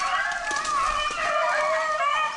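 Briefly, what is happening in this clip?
A pack of beagles baying on a rabbit's trail, several overlapping wavering voices.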